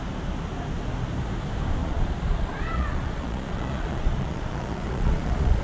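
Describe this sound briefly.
Steady outdoor rushing noise with wind buffeting the microphone.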